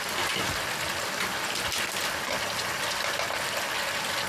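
Chicken pieces sizzling in a frying pan, with stainless steel tongs clicking against the pan and each other several times as pieces are picked up and lifted out.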